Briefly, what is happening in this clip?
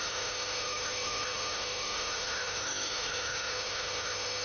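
Bowl cutter running, its spinning knives chopping Leberkäse meat batter of beef, pork back fat and ice into a smooth emulsion. The sound is loud and continuous.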